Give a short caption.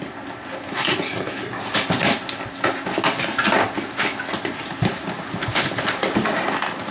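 Cardboard motherboard retail box being handled and opened: irregular scrapes, taps and knocks of cardboard as the inner box is slid out of its outer sleeve.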